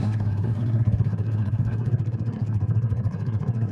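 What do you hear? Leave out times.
2021 Realtree UT 400 side-by-side engine just after a cold start.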